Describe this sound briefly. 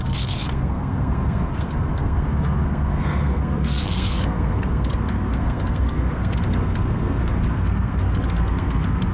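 Fishing reel's drag buzzing in short bursts as a hooked wels catfish takes line, with quick clicks between, over a steady low rush.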